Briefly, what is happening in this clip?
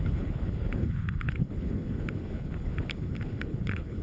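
Wind rushing over a GoPro's microphone as a skier runs down deep powder.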